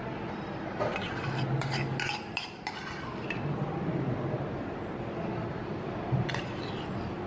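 A metal spoon clinking against dishes while spooning hollandaise sauce: a quick run of about six light clinks from about a second in, then a couple more near the end, over a faint low hum.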